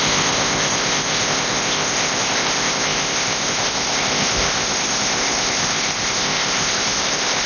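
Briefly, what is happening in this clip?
Heavy rain pouring down steadily, with a thick stream of runoff from the roof edge splashing into a brimming barrel close by.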